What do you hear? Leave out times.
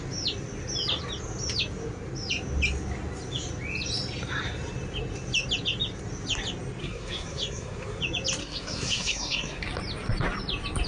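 Baby chicks peeping: many short, high-pitched cheeps in quick succession, coming in bouts.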